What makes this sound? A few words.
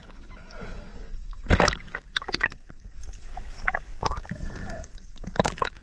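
water splash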